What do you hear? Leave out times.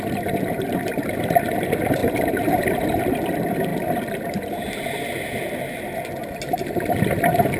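Scuba diver breathing through a regulator, heard underwater through a camera housing: a short hiss on each breath in.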